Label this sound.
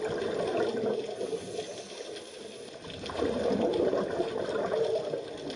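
scuba bubbles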